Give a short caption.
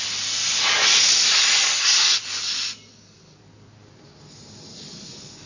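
Compressed air hissing from an air hose and homemade adapter as it is put to an AC condenser's inlet.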